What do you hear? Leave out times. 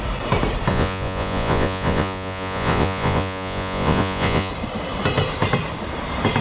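Container freight train wagons rolling past close by, their wheels clicking over the rail joints again and again under a steady rumble of wheel and rail noise.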